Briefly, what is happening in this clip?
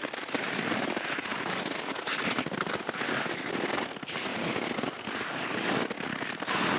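Crunching and rustling of people walking: boots on a snow-dusted, frozen trail and clothing brushing, a dense irregular crackle that swells and eases with the steps.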